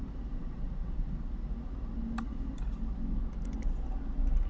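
Computer keyboard typing: a scatter of short key clicks in the second half, over a low steady hum.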